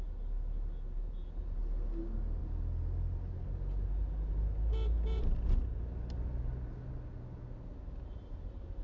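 Low, steady engine and road rumble heard from inside a moving vehicle. About halfway through come two quick horn beeps in succession.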